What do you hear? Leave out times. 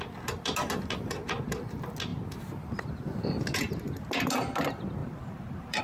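Handling noise as the camera is picked up and repositioned: fingers rub and tap over the microphone, making scattered clicks and knocks over a steady low background noise.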